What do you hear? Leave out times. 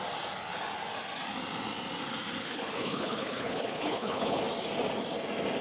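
Gas blowtorch burning steadily with a continuous hiss, its flame played over the inside of a wooden beehive box to scorch and clean it before bees are installed.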